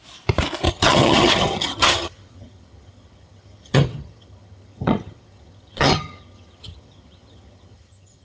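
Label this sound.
blade cutting cardboard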